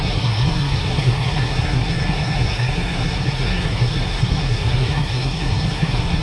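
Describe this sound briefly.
Steady low rumble of a sleeper bus on the road, engine and road noise.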